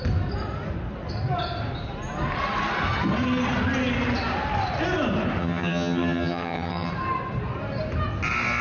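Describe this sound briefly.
Basketball gym during a game.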